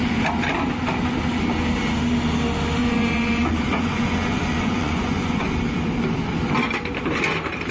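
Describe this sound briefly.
Hyundai 220LC-7 hydraulic excavator's diesel engine running under load with a steady hum, while its bucket scrapes and crunches through soil and stones, with a few sharp knocks.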